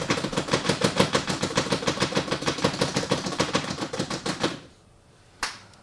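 Hand clapping in a quick, even run of about ten claps a second, stopping near the end.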